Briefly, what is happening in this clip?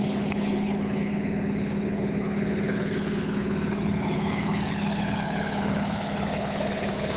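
A propeller-driven aircraft's engine drones steadily. A slow, falling whooshing sweep runs through the higher part of the sound as the aircraft moves.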